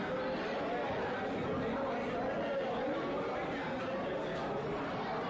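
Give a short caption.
Many people talking at once in a large hall: a steady hubbub of overlapping voices with no single speaker standing out.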